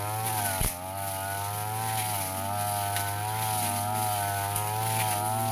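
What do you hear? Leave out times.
Yasuka backpack brush cutter engine running at high speed as its blade cuts grass, the pitch wavering slightly as it sweeps through the growth. A few sharp clicks cut in along the way.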